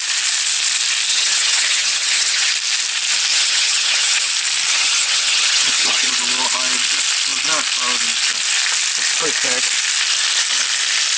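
Ribeye steaks sizzling steadily in butter and garlic in a cast-iron skillet, with a spoon basting them.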